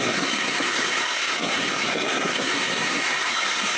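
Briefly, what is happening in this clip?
Kubota B7800 compact diesel tractor engine running steadily at idle, with uneven low rumbling over it.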